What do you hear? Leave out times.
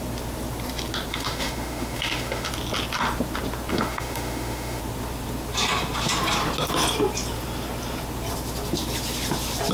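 A spoon clinking and scraping against a glass mixing bowl while scooping thick, sticky marshmallow cream, in scattered light clicks and knocks.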